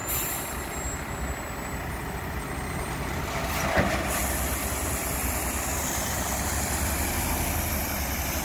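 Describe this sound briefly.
Dump truck's diesel engine running.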